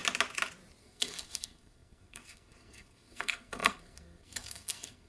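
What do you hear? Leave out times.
A metal spoon scraping and tapping a damp, crumbly borax and washing-soda paste out of a plastic tub and pressing it into a plastic ice cube tray: irregular clicks and scrapes.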